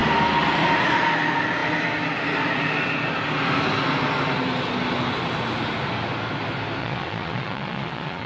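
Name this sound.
bus engine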